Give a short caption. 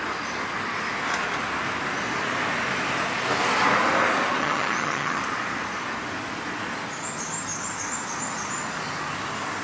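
Steady road traffic noise.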